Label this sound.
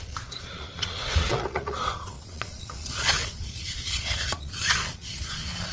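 handling noise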